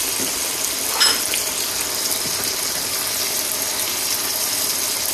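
Tomatoes sizzling steadily in hot oil in a pan, with a metal spoon or fork clinking once against the pan about a second in and a short click near the end.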